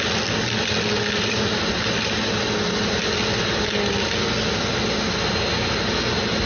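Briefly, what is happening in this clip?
Bissell PowerGroom bagless upright vacuum running steadily with a high whine, its hose wand sucking small candies off carpet, which click and rattle as they are pulled up the hose.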